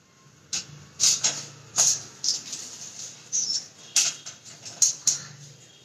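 Hair being lifted, combed and handled by a stylist close to the microphone: about a dozen short swishes and rustles at an uneven pace.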